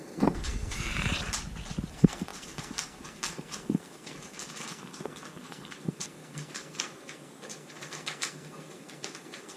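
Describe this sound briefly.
A young Australian Shepherd whining and whimpering in short bursts, mixed with scattered clicks and knocks.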